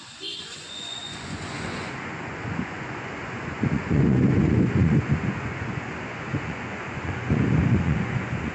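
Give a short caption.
Outdoor field sound with a steady rushing noise and heavy gusts of wind buffeting the microphone.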